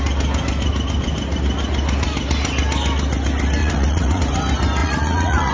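A motor-driven fairground ride running, with a steady low mechanical drone and a fast, even ticking of about five a second. Voices rise over it near the end.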